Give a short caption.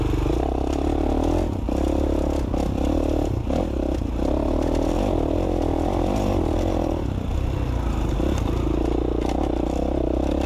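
Dirt bike engine being ridden along a rough trail.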